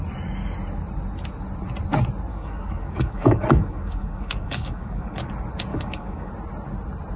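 Scattered light clicks and knocks, loudest just before the middle, as a steering wheel is handled and seated on a car's steering column, over a steady low hum.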